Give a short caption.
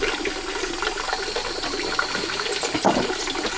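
A steady rush of running water, with a few short high chirps and a knock or two.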